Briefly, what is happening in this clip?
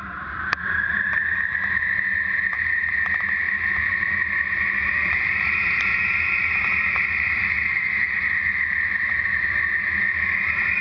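Loud rush of wind on the camera microphone as a tandem paraglider flies tightly banked 360° turns, with a whistle that wavers up and down in pitch.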